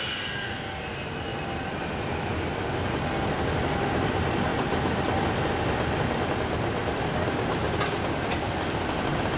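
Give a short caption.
Power saw cutting into a burned car's metal body.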